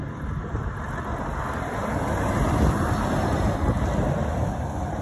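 Heavy articulated lorry's diesel engine and tyres as it pulls round close by, growing louder over the middle seconds, with wind on the microphone. Near the end the sound jumps abruptly to a louder, steady lorry engine hum.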